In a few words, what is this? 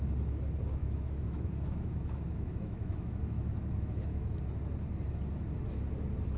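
bus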